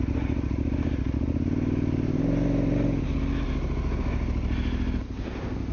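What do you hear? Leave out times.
Motorcycle engine pulling under load up a slippery snow-covered trail. The engine note holds steady, swells briefly.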